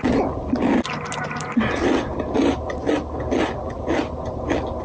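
Someone chewing a mouthful of crunchy chickpea puffs, with a steady crunch about twice a second.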